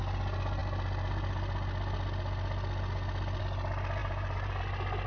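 Cummins 5.9-litre inline-six turbo diesel in a Dodge W250 pickup idling steadily at a raised idle after a freezing cold start. It still sounds unhealthy; the owner blames heavy blow-by and a worn engine.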